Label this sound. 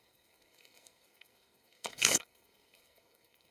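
vegetation rustle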